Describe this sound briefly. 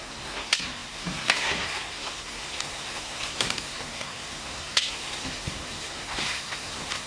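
Roofing work with asphalt shingles: irregular sharp clacks and knocks, with stretches of scraping and rustling as shingles are handled and set down.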